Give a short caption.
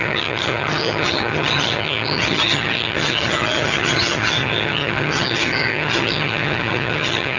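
Small birds chirping repeatedly in short high notes over a steady low hum and background noise.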